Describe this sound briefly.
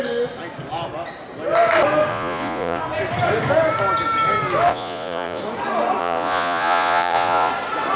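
Live basketball game in a gym: a basketball dribbled on a hardwood court and sneakers squeaking, over a steady jumble of players' and spectators' voices.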